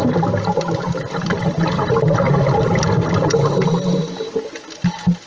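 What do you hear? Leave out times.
A scuba diver breathing through a regulator underwater.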